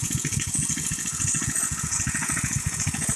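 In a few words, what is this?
small engine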